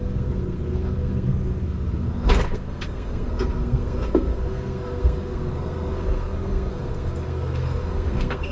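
Komatsu 901 harvester running steadily, heard from inside its cab, with a constant engine drone and higher steady whines as the crane and harvester head work through brush. A sharp knock comes about two and a half seconds in, with a few lighter clicks around it.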